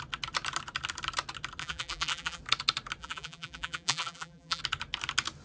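Typing on a computer keyboard: quick, irregular key clicks with a couple of short pauses.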